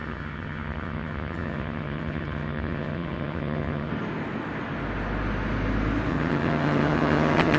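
Low rumble of an approaching vehicle, growing steadily louder over the last few seconds.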